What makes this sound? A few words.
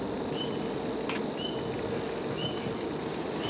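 animal call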